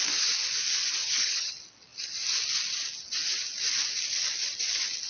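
Thin plastic produce bags crinkling and rustling as they are handled, in uneven patches with a short lull about two seconds in.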